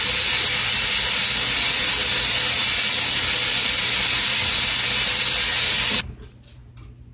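Bathroom sink tap running in a steady hiss during face washing, then shut off suddenly about six seconds in.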